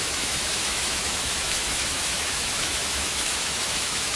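Steady rain falling: an even hiss with the odd faint drop tick.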